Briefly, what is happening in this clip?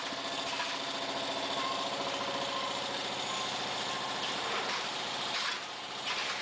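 Automatic carton packing machine running: a steady mechanical hum with many fixed tones, broken by occasional short clicks and knocks.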